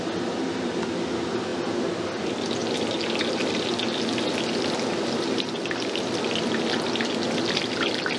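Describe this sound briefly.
Battered pieces deep-frying in a wok of hot oil: a steady sizzle full of fine crackling.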